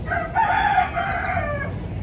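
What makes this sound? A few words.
rooster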